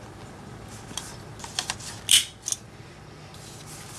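A ring-bound planner being handled on a desk: one sharp click about halfway through, with a few faint ticks before it and a couple of lighter clicks just after.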